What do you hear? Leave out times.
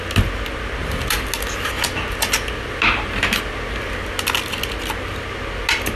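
Scattered small clicks and taps of plastic and metal parts being handled inside an opened Dell Inspiron 11 laptop as a replacement DC power jack cable is fitted into place. The clicks come irregularly.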